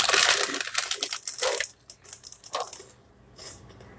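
Plastic packaging crinkling and rustling as it is handled for about two seconds, followed by a few short rustles.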